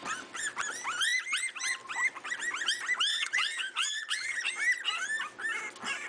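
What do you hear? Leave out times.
A litter of four-week-old miniature pinscher puppies yelping and squealing.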